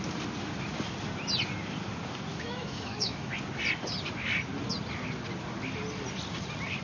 Soundscapes > Nature
Moorland Park, Cardiff - Birds Chatter and Sing
Birds chatter and sing in the brambles in Moorland Park, Splott, Cardiff. January.